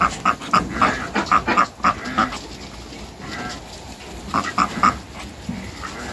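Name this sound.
chicken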